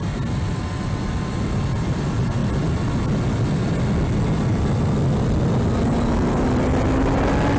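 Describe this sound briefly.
Kawasaki Ninja ZX-6R's inline-four engine pulling at speed on a racetrack, under a heavy rush of wind over the microphone.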